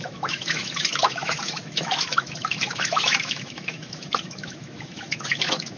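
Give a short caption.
Two young ducks splashing and bathing in a water-filled utility sink: irregular small splashes and drips of water come and go throughout.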